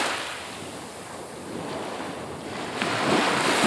S W Coast Path, Swanage, UK - Swanage Beach Walking Meditation
A walking meditation along the seashore, back and forth between the groynes on this stretch of Swanage beach. Recorded on a Tascam DR-05 using the on-board coincident pair of microphones.